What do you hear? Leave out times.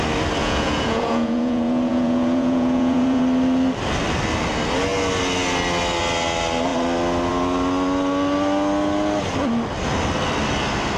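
1972 Kawasaki H2's 750 cc two-stroke triple engine under way.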